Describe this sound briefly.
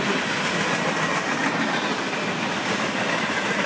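Freight train hopper cars rolling past.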